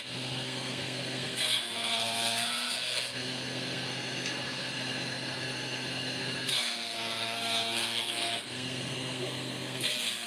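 Homemade dowel-turning machine for flag-handle sticks: its motor hums steadily while wooden sticks are pushed through the spinning cutter. Each pass is a harsh cutting noise of about two seconds, with the motor's pitch dropping under the load. The tail of one pass comes at the start, then three full passes about 1.5, 6.5 and 9.8 seconds in.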